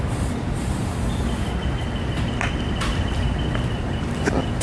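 Several sharp, short clicks, spaced irregularly through the second half, as the PVC potato cannon's spark igniter is triggered without the hairspray charge going off. A faint steady high tone runs beneath them from about a second in.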